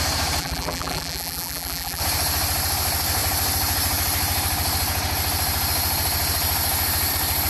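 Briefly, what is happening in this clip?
A sawmill's vertical band saw running steadily, its blade cutting lengthwise through mahogany logs with a hiss that swells and eases as the wood is pushed through, over a constant low drone from the machine's drive. A few short, sharp knocks stand out.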